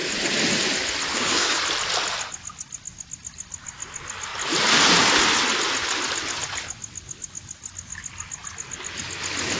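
Small waves washing in over a pebble beach, three times, each swell rising and falling over two or three seconds, the middle one the loudest. A steady, rapidly pulsing high insect trill runs behind the waves.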